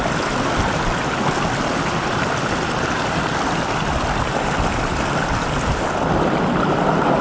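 Shallow rocky stream rushing steadily through a riffle, water pouring over and between rocks and blocks.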